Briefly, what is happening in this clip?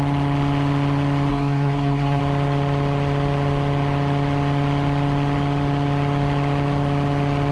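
Gyroplane engine and pusher propeller running at a steady speed on the ground: a constant drone with a strong low hum and several steady higher tones above it, never rising or falling.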